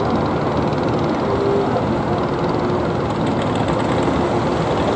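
Engines of wooden fishing boats running steadily as the boats pass close by, mixed with the wash of waves.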